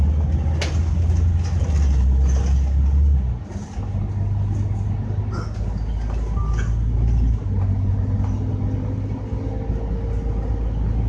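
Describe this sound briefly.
Scania K310UD double-decker bus's five-cylinder diesel engine running on the move, its low note stepping up and down several times as the bus pulls and eases off.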